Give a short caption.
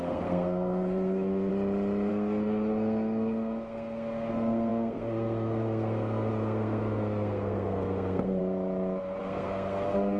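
2021 BMW G80 M3's twin-turbo 3.0-litre inline-six, with a non-resonated single midpipe, being driven hard on track.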